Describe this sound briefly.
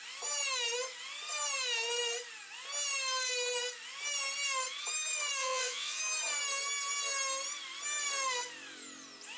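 Handheld electric planer running at high speed over a hardwood slab. Its whine dips and climbs back again and again as the blades bite into the wood on each stroke.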